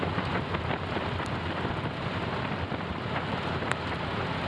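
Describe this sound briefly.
Rain and rushing air on a moving motorcycle: a steady hiss, with scattered sharp ticks of raindrops striking close by.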